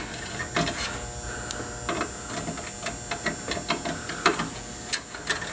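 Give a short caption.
Phillips screwdriver turning out a small headlight-bezel screw: scattered, irregular small clicks and scrapes of the tool in the screw head, over a faint steady hum.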